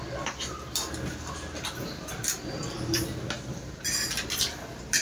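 Metal forks clinking and scraping on ceramic plates as noodles are eaten, a string of irregular light clicks with a busier patch near the end.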